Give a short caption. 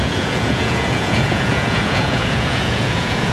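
Passenger coaches of a steam train rolling past close by, wheels clattering on the rails.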